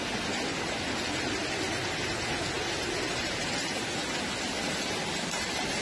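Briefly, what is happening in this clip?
Water dripping and showering from a mossy limestone cliff onto the rock and wet path below, a steady, even hiss of falling drops and spray like rain.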